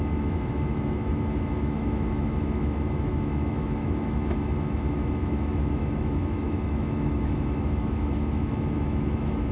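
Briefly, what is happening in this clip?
Airbus A320-214's CFM56 turbofan engines and rushing airflow heard inside the passenger cabin in flight: a steady, even drone with a low rumble and a few constant whining tones on top, unchanging throughout.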